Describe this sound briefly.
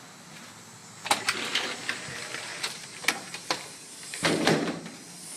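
Metal-framed storm door being worked open: a run of latch clicks and rattles, a scraping swing.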